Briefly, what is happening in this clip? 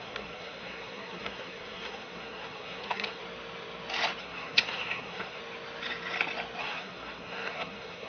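Cardboard packaging being handled.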